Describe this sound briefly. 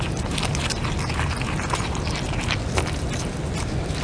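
North American beaver chewing leaves and twigs up close: irregular wet crunching and crackling clicks from its teeth, over a steady low rumble.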